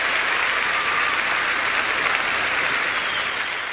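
Arena crowd applauding a figure skater, a dense steady clatter that fades a little near the end.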